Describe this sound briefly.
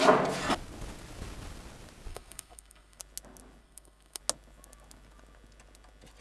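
Firewood burning in a clay hearth, crackling and popping in many sharp, irregular snaps over a low steady hum.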